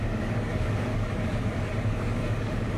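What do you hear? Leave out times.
Claas Lexion 770 combine harvester running under load while cutting grain, heard from inside the cab: a loud, steady drone of engine and threshing machinery.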